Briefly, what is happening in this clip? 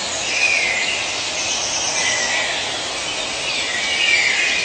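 Wild birds calling in a natural soundscape: many short chirps and falling whistles, scattered and overlapping, over a steady background hiss.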